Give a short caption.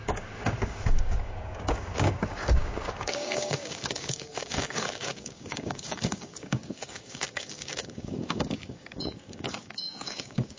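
Knocks, clicks and rustling as a vinyl SUV air mattress is unfolded in a car's cargo area and its pump is fitted.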